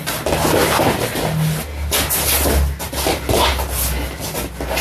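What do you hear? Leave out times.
Wrestling shoes scuffing, squeaking and stamping on a vinyl wrestling mat as two wrestlers grapple.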